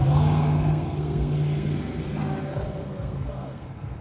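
A car engine running loud and low as the car drives past, its pitch rising slightly just after the start and then fading away over the last two seconds.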